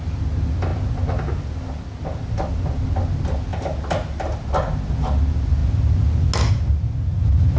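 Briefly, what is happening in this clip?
Scattered small clicks and taps of a screwdriver and loose screws being worked out of an aircraft's nose cowling.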